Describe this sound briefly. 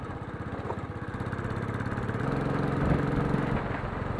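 Single-cylinder Royal Enfield motorcycle engine running steadily under way, heard close up from the handlebars along with wind and road noise.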